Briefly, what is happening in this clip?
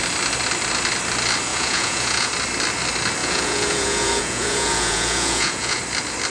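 Bench grinder running with a fine wire wheel, its wire bristles scratching against a steel knife blade to strip off light surface rust. The hissing scratch rises and falls as the blade is moved across the wheel, over a low motor hum.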